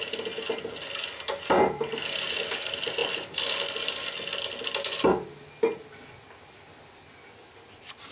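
Metal rattling and clinking of a Delta drill press's counterweight chain running over its pulley as the table is moved, with two sharp clanks. It stops about five seconds in.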